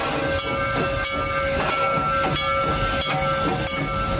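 Amusement-park train passing close by: the continuous rumble and noise of the cars going past, with irregular clicks from the wheels and a steady high tone held under it.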